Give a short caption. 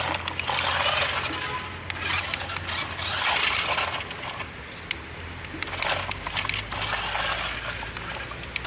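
Toy RC rock-crawler truck driving over gritty dirt, its tyres crunching and scraping along with its electric drive motors. It runs in several short bursts, with scattered clicks.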